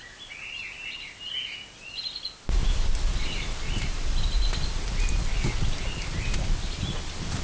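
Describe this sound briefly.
Wild birds chirping throughout.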